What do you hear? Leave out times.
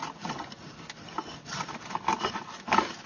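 Sisal rope being wrapped tightly by hand round a wooden post: quiet, irregular rustling and scraping of the coarse rope rubbing against itself and the wood.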